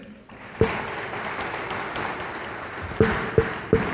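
Audience applauding, starting about half a second in and holding steady, with a few short sharper sounds standing out over it.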